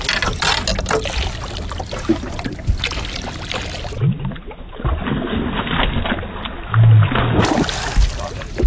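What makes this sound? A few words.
boat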